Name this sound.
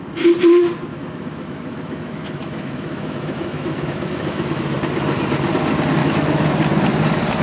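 miniature train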